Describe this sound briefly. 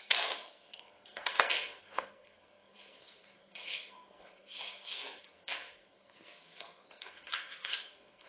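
Hands handling small hardware parts and opening an SSD's cardboard and plastic packaging on a tabletop: irregular clicks, taps and rustles.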